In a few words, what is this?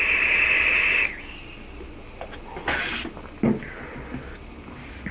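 vape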